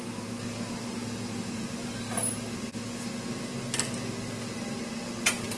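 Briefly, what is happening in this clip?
Steady low mechanical hum of a running appliance, with scattered light clicks and knocks.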